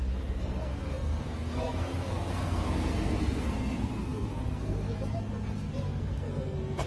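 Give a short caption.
Aston Martin convertible's engine running at low revs as the car pulls slowly away, a steady low engine note under people talking.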